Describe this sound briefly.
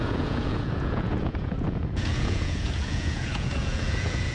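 Suzuki V-Strom 650's 645 cc 90-degree V-twin running under way, its pitch rising and falling with changes of speed, with wind buffeting the microphone. The sound changes abruptly a few times where the footage cuts.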